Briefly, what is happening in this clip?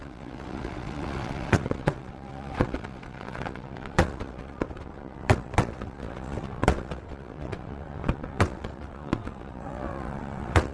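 Fireworks display.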